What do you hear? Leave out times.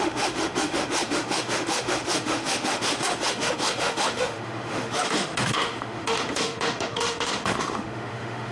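Hand hacksaw cutting through 4-inch schedule 40 cellular-core PVC pipe.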